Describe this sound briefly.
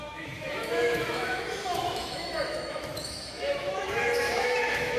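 A basketball bouncing on a hardwood gym floor during play, with voices of players and spectators throughout, echoing in a large gym.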